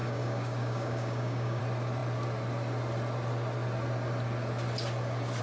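Electric makeup brush cleaner's small spinner motor running with a steady hum, with a couple of light clicks near the end.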